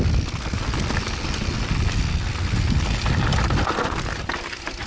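Rocky Mountain 790 MSL mountain bike riding down a dry, rocky dirt trail: a steady low rumble of tyres on loose dirt and gravel, with a cluster of rattles and clicks as the bike hits stones about three to four and a half seconds in.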